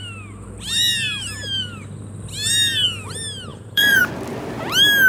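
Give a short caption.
Kittens meowing.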